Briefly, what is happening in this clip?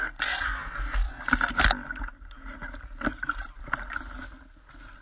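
Water splashing and sloshing as a hooked trout thrashes in a landing net at the shoreline, with knocks of the net frame, over a steady low rumble of wind on the microphone.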